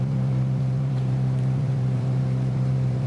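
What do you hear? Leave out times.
Motorboat engine running steadily at a constant speed, a loud, even drone over a steady hiss of water and wind.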